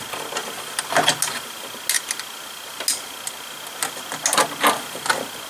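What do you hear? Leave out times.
Small screwdriver working the screw terminals of a CNC breakout board while wires are handled, making irregular light clicks and ticks.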